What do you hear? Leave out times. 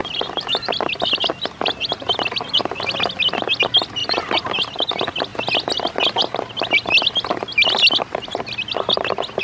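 A brood of young chicks peeping continuously, many high cheeps overlapping, with rapid tapping of their beaks pecking feed off a plastic basin.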